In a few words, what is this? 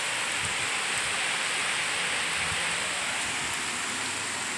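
rain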